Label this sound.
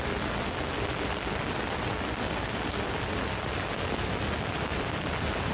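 rain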